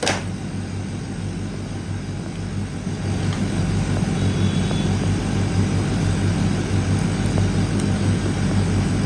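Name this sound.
hum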